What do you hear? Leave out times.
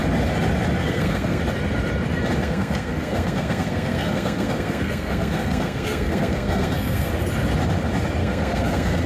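Freight train cars (covered hoppers, gondolas and tank cars) rolling steadily past, their steel wheels running on the rails with a continuous, even noise.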